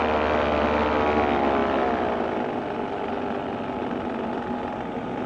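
Paramotor's two-stroke engine being throttled back in flight: its pitch falls over the first two seconds and it drops in level, then runs on lower and quieter.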